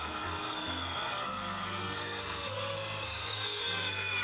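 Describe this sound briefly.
Corded circular saw blipped briefly.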